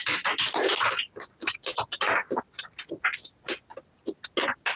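A small audience applauding at the end of a talk. The claps are dense at first, then thin out to scattered single claps and stop shortly before the end.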